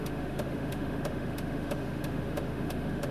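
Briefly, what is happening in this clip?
Steady engine and tyre hum of a car driving along a highway, heard from inside the car.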